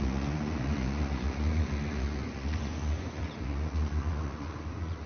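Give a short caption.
Wind buffeting the microphone, a low, uneven rumble, with road traffic going by.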